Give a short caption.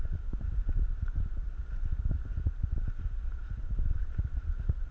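Footsteps and handling noise from walking with the camera along a dirt trail: irregular low thumps and rumble, with a steady faint high hum underneath.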